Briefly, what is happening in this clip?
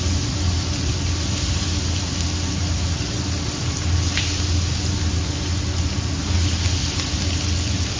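Marinated fish fillets sizzling in hot oil on a flat tawa griddle as more pieces are laid down, the hiss swelling now and then, over a steady low hum.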